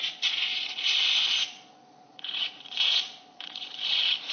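Surgical suction tip aspirating blood from the opened nasal cavity, hissing and slurping in several bursts as the tip meets fluid and then air.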